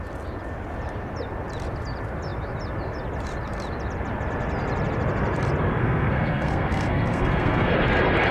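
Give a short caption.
United Boeing 767-400 twin-engine jet arriving: its engine noise grows slowly louder.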